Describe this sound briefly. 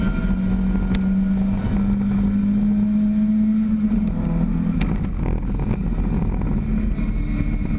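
Ford Escort RS 2000 race car engine heard from inside the cabin, running loud at high revs. Its pitch rises and falls in steps as the driver changes gear and lifts off. A few sharp clicks and rattles come through now and then.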